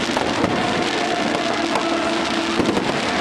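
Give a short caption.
Aerial fireworks display: a dense, continuous run of sharp bangs and crackles from bursting shells.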